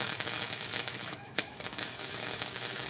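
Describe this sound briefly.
Wire-feed welder's arc crackling and sizzling steadily as a weld bead is run.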